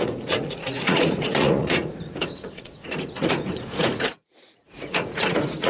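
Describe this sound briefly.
Metal solar-panel mounting rail and joiner being handled and slid into place on roof brackets: irregular clicks, knocks and sliding clatter.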